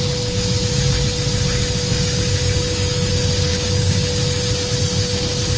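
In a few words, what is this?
lathe sanding disc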